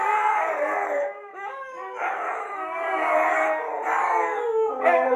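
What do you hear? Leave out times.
Two Siberian huskies howling together, their long wavering howls overlapping at different pitches in three drawn-out waves.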